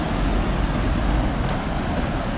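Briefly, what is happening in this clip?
Steady outdoor noise: a low wind rumble on the microphone under an even hiss, with no clear single event.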